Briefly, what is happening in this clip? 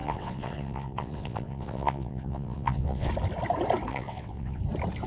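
Water splashing and lapping around a stand-up paddleboard as it is paddled, with scattered light knocks.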